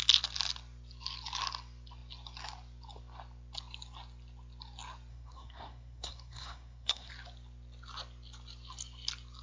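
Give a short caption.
Close-miked crunching and chewing of Pringles potato crisps: bursts of sharp crunches as chips are bitten and broken down, with quieter chewing between them.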